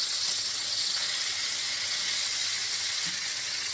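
Spice-marinated tilapia pieces and curry leaves shallow-frying in hot oil in a wide pan, giving a steady sizzle.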